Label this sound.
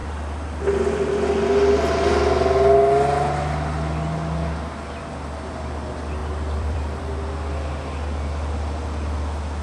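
engine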